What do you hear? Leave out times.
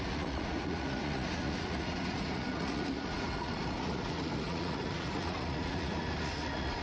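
A train rolling past. A low rumble comes first.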